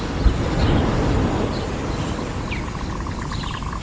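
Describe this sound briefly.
Island nature ambience.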